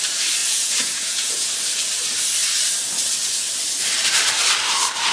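Paper tissue rubbed across a stainless-steel worktop: a soft, steady swishing hiss. About four seconds in it breaks into a few short rustles.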